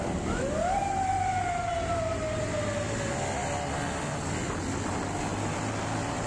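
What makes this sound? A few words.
siren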